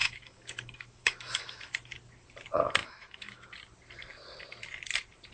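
Irregular light clicks and snaps of plastic parts on a Transformers Dark of the Moon Ironhide action figure, worked by hand during its transformation.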